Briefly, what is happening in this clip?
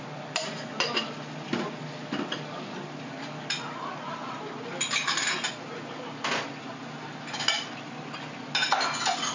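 Kitchen clatter.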